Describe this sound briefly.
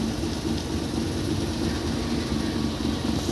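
Car engine idling and traffic noise heard from inside a taxi waiting at a red light, a steady low rumble.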